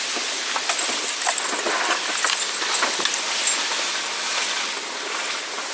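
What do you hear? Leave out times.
Cabin noise of a 4x4 moving along a trail: a steady hiss of road and wind noise.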